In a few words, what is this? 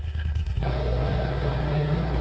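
mower engine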